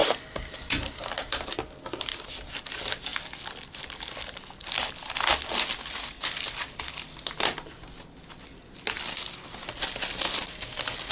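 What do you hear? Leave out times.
Cellophane shrink wrap being torn and crinkled off a sealed cardboard box of trading cards.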